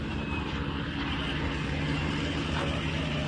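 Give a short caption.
Hino dump truck's diesel engine running steadily as the truck drives slowly across the site, a low, even engine note.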